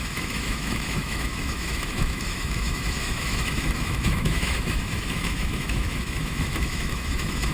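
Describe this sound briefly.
Dog sled gliding over snow: a steady rushing noise of the runners and wind on the GoPro housing.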